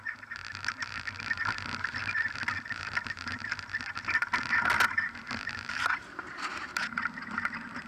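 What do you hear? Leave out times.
Mountain bike with knobby tyres being ridden over grass, paving and tarmac, with continuous rolling and rattling noise.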